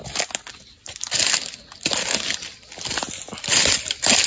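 Irregular crunching and rustling through dry leaves and brush, with a sharper crack about three and a half seconds in.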